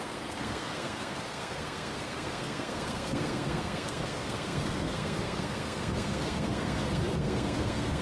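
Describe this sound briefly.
Heavy rain of a thunderstorm falling steadily on tree leaves and surfaces.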